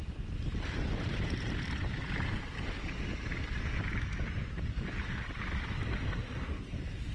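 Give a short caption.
Wind rushing over the microphone of a rider-carried camera during a fast mountain-bike descent on a dirt trail: a steady low rush.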